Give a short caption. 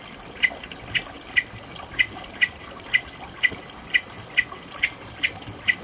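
Meadow insects chirping.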